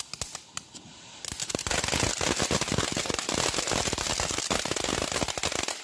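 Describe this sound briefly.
Ground fireworks fountains going off together with a dense, rapid crackling.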